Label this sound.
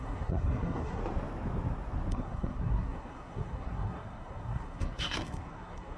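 wind noise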